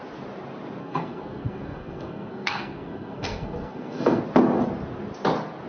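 Knocks and bumps from handling a large flat-screen TV panel in its plastic wrap on top of its cardboard box, about seven of them, coming faster in the second half.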